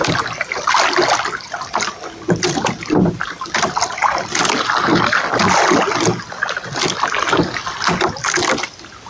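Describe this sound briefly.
Small wooden outrigger boat being paddled by hand: the paddle splashes in the water, with frequent irregular sharp knocks of wood against the boat.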